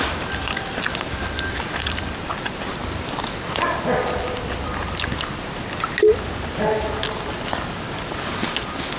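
People eating roti with paneer curry close to the microphone: chewing and biting with scattered small clicks of hands and dishes, and one sharp, much louder click about six seconds in.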